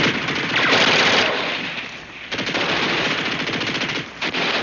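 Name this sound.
gunfire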